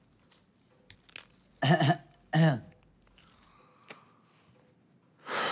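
Two short throaty vocal sounds from a person, about three-quarters of a second apart, like burps, followed near the end by a breathy rush of air.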